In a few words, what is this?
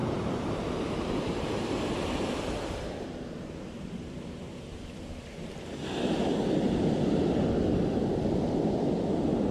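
ocean surf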